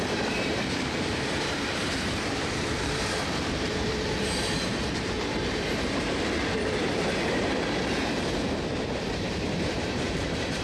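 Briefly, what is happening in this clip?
Freight cars of a manifest train rolling steadily past close by: steel wheels on rail giving a continuous rumble and clatter, with a thin wheel squeal at times.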